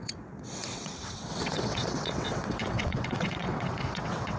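A sharp click as a small F1 Kobold Bombette firework is lit. Its fuse catches and it sizzles with a steady hiss and scattered crackles for about four seconds.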